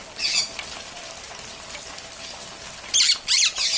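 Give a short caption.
Steady hiss of rain falling, with a pet parrot letting out short, high squawks.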